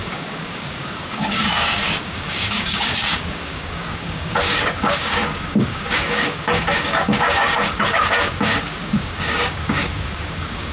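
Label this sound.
drawing on paper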